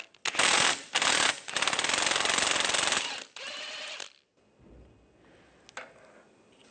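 Cordless impact wrench hammering on a 15 mm swivel socket, breaking loose a catalytic converter flange nut: two short bursts, then a steady run of about a second and a half, and a brief quieter spin just after.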